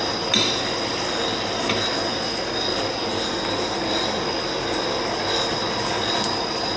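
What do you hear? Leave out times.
Monarch lathe running, a steady mechanical whir with a steady high whine over it. A few sharp clicks come through as its control levers are worked.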